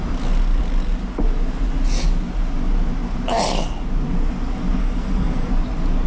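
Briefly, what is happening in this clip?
Steady wind rumble on a handlebar-mounted GoPro HERO11 Black's microphone as a bicycle rolls along a paved path, with tyre and road noise and scattered light clicks and rattles from the bike.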